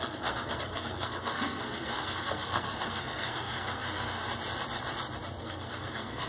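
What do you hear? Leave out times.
Shaving brush scrubbing soap lather on a shaved scalp: a continuous wet rub of bristles on skin that swells and eases with the strokes.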